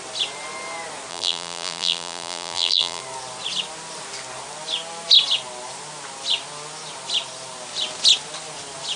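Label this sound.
bird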